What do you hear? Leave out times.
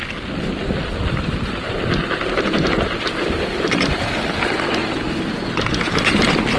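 Wind buffeting a GoPro's microphone as a mountain bike rolls fast down a dirt singletrack, with tyre rumble and scattered clicks and rattles from the bike over bumps.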